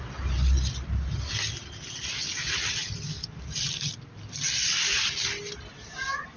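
Rustling of potato leaves and stems as a hand pushes through the foliage to the base of the plants, in two longer spells, with a low thump about half a second in.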